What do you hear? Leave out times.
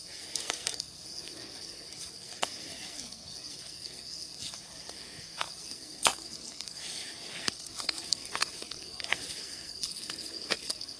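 Insects chirring in a continuous, steady high-pitched drone, with scattered short clicks from steps on the gravel path.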